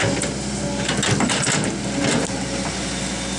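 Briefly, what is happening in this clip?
Caterpillar 311 hydraulic excavator's diesel engine running steadily under digging load, with repeated sharp clanks as the steel bucket scrapes and knocks through soil and rocks.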